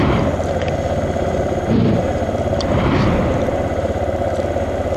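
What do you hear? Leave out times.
Motorcycle engine idling steadily while stopped.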